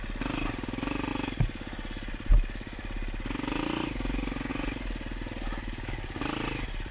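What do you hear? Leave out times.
Dirt bike engine under load on a rough trail, the throttle repeatedly opened and closed so the revs rise and fall.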